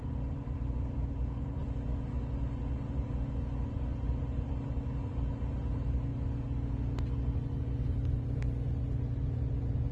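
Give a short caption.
Steady low rumbling hum with a few faint steady tones, broken only by three faint brief clicks.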